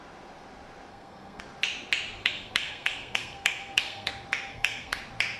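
A run of about fifteen sharp claps, evenly spaced at roughly three a second, starting about a second in, each with a short ring. These fit the rhythmic hand-clap percussion massage given in barbershops.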